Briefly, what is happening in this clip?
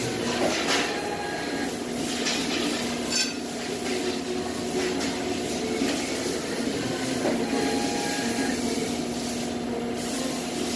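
Press brake (sheet-metal bending machine) running with a steady machine hum, broken by a few sharp clacks of metal parts being handled at the tooling.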